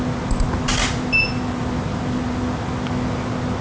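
Canon DSLR shutter firing for a tethered shot: a faint click about half a second in and a sharper one at about a second, followed shortly by a brief high beep. A faint steady hum underneath.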